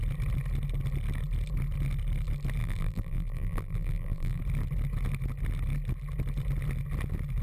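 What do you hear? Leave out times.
Mountain bike ridden fast down rocky singletrack, heard through a handlebar-mounted GoPro Hero2: a loud, constant low rumble of wind and trail vibration, with many small knocks and rattles as the tyres strike the rocks.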